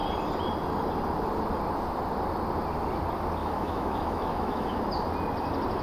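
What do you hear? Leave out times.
Outdoor field ambience: a steady hiss of background noise with a few faint bird calls.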